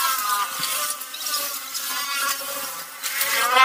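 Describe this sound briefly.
A fly buzzing, faint.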